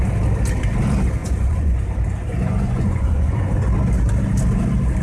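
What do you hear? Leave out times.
Monster truck's engine running steadily as it drives over a rough dirt track, heard from inside the cab. Short knocks and rattles come through now and then as the truck bumps along.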